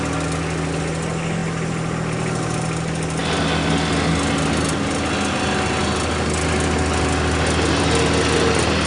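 John Deere subcompact tractor's diesel engine running steadily under light load while the tractor pushes snow with its rear blade. A steady hiss joins the engine about three and a half seconds in.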